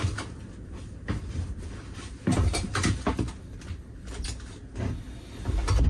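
Handling noise as a plastic-wrapped rolled mattress is carried into a small wood-lined camper cabin: the plastic rustles, with footsteps and knocks on the wooden floor. A heavy, deep thump comes about five and a half seconds in.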